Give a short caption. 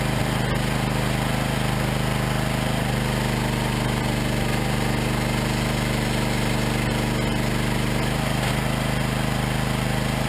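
Regon R1 firewood processor running steadily as a log is fed into it.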